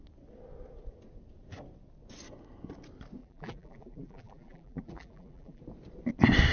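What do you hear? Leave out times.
Footsteps crunching on loose rock and debris, with scattered clicks and scrapes, fairly faint.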